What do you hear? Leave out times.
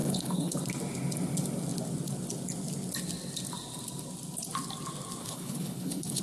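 Designed ambient soundscape: a steady low hum under scattered, irregular sharp clicks.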